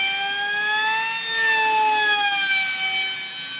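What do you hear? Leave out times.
Electric RC flying wing (RiteWing Deamon) with a Scorpion brushless motor on 3S, its motor and propeller giving a high whine in flight.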